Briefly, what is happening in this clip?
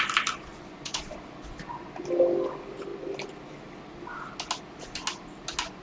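Typing on a computer keyboard: irregular clicks and taps.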